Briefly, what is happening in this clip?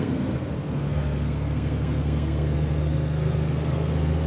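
MAN truck's diesel engine heard from inside the cab while driving.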